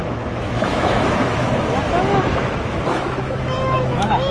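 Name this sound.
voice, waves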